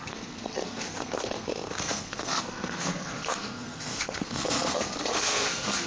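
Cardboard packaging being handled: scattered taps and scraping rustles as the box is turned, with a denser stretch of sliding and rubbing about four and a half seconds in as the inner box is pushed out of its cardboard sleeve.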